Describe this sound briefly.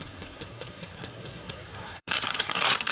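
Metal mesh sieve shaken over a steel bowl, flour sifting through it with fine rapid ticking.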